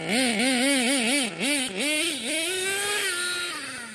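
Nitro HPI Savage RC monster truck's small glow-fuel two-stroke engine being blipped, its pitch swooping up and down about four times a second, then held high for about a second as the truck pulls away, falling off near the end.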